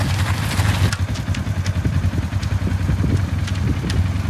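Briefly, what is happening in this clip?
Polaris Ranger 570 EFI utility vehicle's single-cylinder four-stroke engine running steadily.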